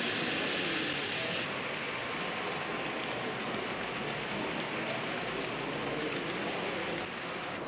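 Model trains running on a layout, with the wagons' wheels rolling on the rails and light clicks, over a steady background of hall noise. The sound changes abruptly twice, at cuts between scenes.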